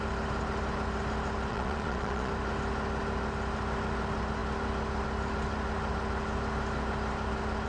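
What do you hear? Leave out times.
Steady low rumble inside a railcar.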